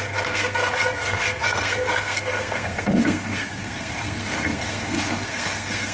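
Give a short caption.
Battered fried fish pieces being stir-fried in sauce in a nonstick pan over a high gas flame: steady sizzling and spatula scraping, with about half a dozen sharp knocks of spatula and pan.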